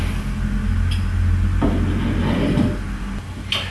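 Small handling clicks and a short rustle as the valve of a liquid-fuel camping stove is turned closed by hand, over a steady low hum.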